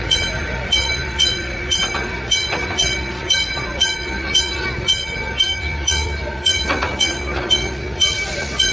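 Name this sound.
crossing bell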